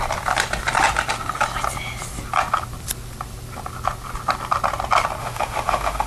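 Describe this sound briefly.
Crinkly plastic packaging being scrunched.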